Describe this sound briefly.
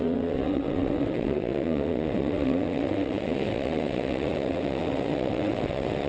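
Sport motorcycle engine heard on board at track speed under heavy wind rush.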